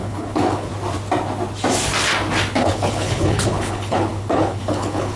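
Pen taps and scrapes on an interactive whiteboard as words are handwritten: irregular short knocks about one or two a second, one longer scratchy stroke about two seconds in. A steady low hum runs underneath.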